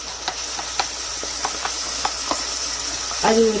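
Oil and ghee sizzling steadily in a pressure cooker as onions and tomatoes fry, with a few sharp crackles scattered through.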